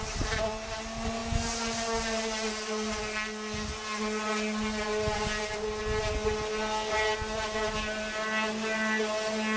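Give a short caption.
Two electric sanders running together on fiberglass body panels: a steady whine with a separate lower hum under it.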